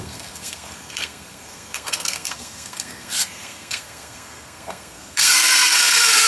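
Small cordless driver drill boring a pilot hole into a block of wood: the motor starts suddenly about two-thirds of the way through and runs steadily, its pitch dipping slightly. Before it, a few light clicks and taps from handling the tool.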